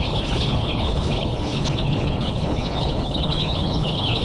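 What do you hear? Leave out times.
Outdoor ambience: many small birds chirping and twittering without a break over a steady rushing background noise.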